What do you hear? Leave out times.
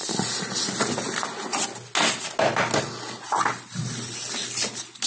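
Sheets of paper being handled and slid across a tabletop, rustling.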